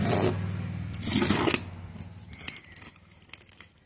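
Packing tape and plastic wrap on a cardboard carton being cut and ripped open with scissors: two loud tearing rasps in the first two seconds, then a few faint clicks and rustles.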